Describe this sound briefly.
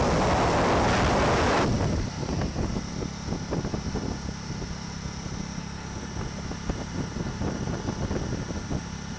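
Wind rushing over a phone microphone from a moving car, loud and even.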